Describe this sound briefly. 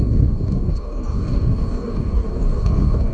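Wind rushing over the microphone of a camera on a moving bicycle, mixed with the rumble of the tyres on tarmac. It is a steady low rush, broken by small clicks and rattles from the bike.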